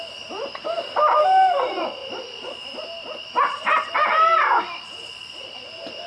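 Owls hooting back and forth in a run of arched hoots. A jumble of louder, wild, wavering calls comes about a second in and again around three and a half seconds in. A steady high-pitched buzz runs underneath.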